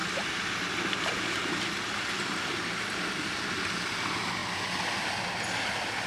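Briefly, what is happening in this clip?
Floating pond aerator fountain splashing steadily, an even rush of water.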